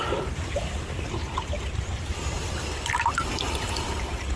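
Hand lifting a stone arrowhead out of shallow creek water: a short cluster of splashes and drips about three seconds in, over the faint trickle of the creek.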